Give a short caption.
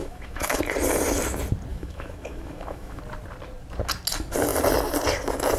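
Close-up eating of a bowl of noodle soup: wet chewing and mouth clicks.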